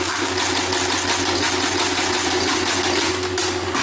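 Rheinmetall SASL electric mechanical calculator running an automatic multiplication. A steady motor hum sits under a fast, even clatter of the mechanism cycling, and it stops suddenly with a clunk near the end.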